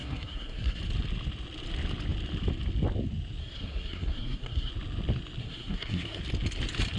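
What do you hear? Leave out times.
Btwin Rockrider ST 540S hardtail mountain bike ridden fast down a rough dirt trail: a steady rumble of tyres over ground and roots, with frequent rattling and clanking from the bike.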